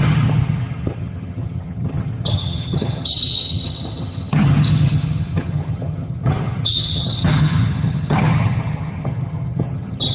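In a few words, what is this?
basketball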